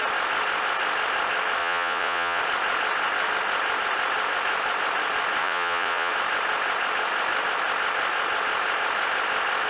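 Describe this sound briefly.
2008 Chevy Silverado HD's Duramax 6.6 L V8 turbo-diesel idling steadily with the hood up, loud and unbroken, with the air conditioning running at full.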